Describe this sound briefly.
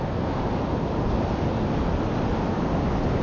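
Heavy surf of a rough sea washing steadily onto the shore, with wind buffeting the microphone.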